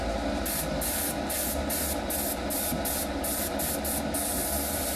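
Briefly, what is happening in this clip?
Airbrush spraying paint, a steady hiss of air and paint with many brief breaks, as road stripes are touched up through masking tape on a model road.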